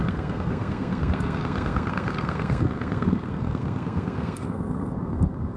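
Steady low rumble of a boat under way, with wind buffeting the microphone; the faint high hiss drops away about four and a half seconds in.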